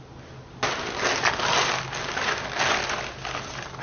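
A plastic courier mailer bag crinkling and tearing as it is ripped open by hand, starting about a second in.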